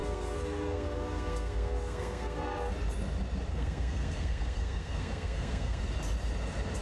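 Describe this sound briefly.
Passenger train running past with a steady low rumble.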